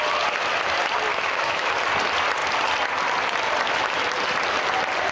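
Large audience applauding: many hands clapping in a dense, steady round.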